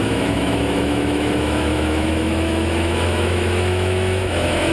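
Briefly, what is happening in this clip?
Stock car engine at racing speed, heard from inside the cockpit of the #33 Chevy Monte Carlo Sportsman car.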